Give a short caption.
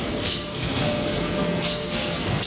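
Automatic corrugated-carton folder-gluer and stitching machine running.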